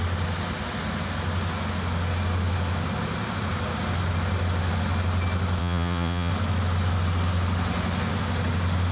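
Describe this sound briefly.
Diesel locomotive approaching, its low engine rumble slowly growing louder.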